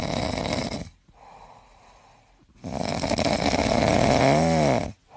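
A sleeping cat snoring loudly: two long snores about two seconds apart with a quieter breath between them, the second ending in a brief rising and falling tone.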